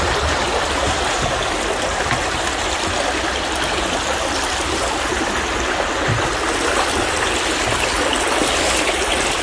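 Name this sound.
stream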